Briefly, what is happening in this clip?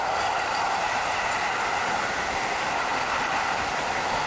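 Steady hum of a distant engine.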